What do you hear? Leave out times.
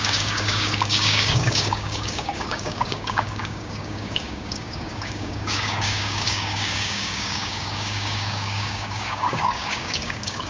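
Water from a kitchen sink's pull-down sprayer rinsing a small dog's wet coat and running and dripping down into the sink. The spray gets louder in a few stretches as it comes on harder.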